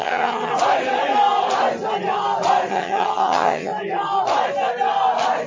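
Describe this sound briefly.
A crowd of men chanting a noha in unison.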